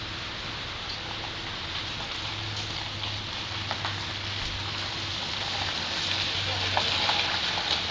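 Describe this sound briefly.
Steady rain falling, a continuous hiss that swells and eases a little, with faint voices and a low hum underneath.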